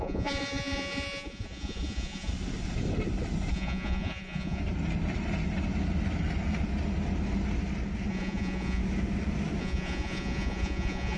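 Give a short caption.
Twin ALCO WDM3A diesel locomotives working hard up a gradient, their engine sound growing louder as they approach.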